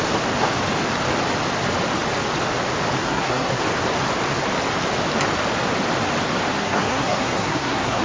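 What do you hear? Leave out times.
Steady rush of a shallow, rocky creek flowing over stones.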